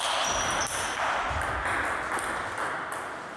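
Table tennis ball clicking off bats and table, a few scattered hits as a rally ends, with a brief high ringing tone near the start.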